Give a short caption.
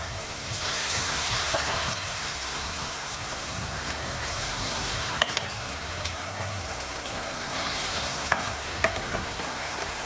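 Batter-coated potato pieces deep-frying in hot oil: a steady sizzle that swells several times, with a few light clicks.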